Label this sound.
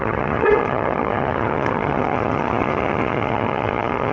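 bus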